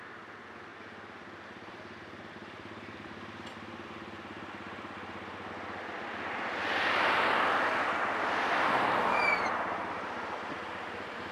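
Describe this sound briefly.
Motorbike engine revving.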